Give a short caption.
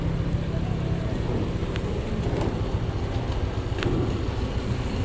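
Motorcycle taxi's engine running with road noise as it rides slowly.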